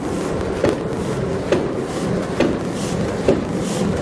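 A paper cup creasing and die cutting machine (MR-930A) running, its press striking in an even rhythm a little faster than once a second over a steady mechanical clatter.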